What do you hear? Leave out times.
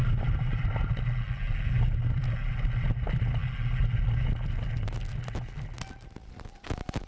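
Wind buffeting a GoPro microphone while a mountain bike runs fast down a rough, stony trail, with tyre rumble and the bike rattling.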